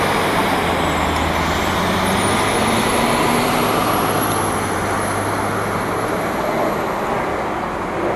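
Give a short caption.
Road traffic passing through an intersection: cars driving by with steady tyre and engine noise.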